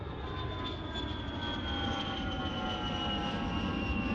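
Aircraft engine noise: a steady rush with a high whine that slowly falls in pitch.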